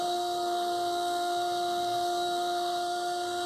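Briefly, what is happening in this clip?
Small brushed DC motor driving a mini plastic propeller at steady speed: a constant, even-pitched whine that neither rises nor falls.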